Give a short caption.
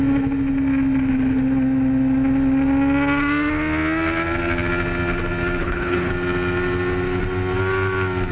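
Racing sport bike's engine running hard, heard from a camera mounted on the bike: one steady high-pitched note that climbs slowly through long stretches.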